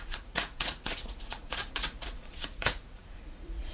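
A deck of oracle cards being shuffled by hand: a rapid, irregular run of crisp card clicks and flicks that thins out and stops about three seconds in.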